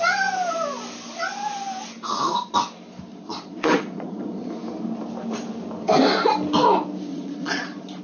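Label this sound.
meow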